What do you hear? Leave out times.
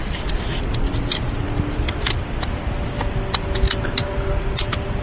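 Light, scattered clicks and ticks of a plastic laptop cooling fan housing being handled and pressed back into place over the heatsink, about a dozen small clicks at irregular intervals.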